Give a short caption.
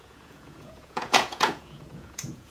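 Clicks and light knocks of small makeup items being picked up and set down on a tabletop during false-eyelash application.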